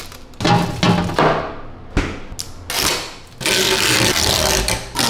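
Plastic wrap and packaging being pulled and rustled while a new refrigerator is unpacked: short rasps and scrapes at first, then longer steady rasps in the second half.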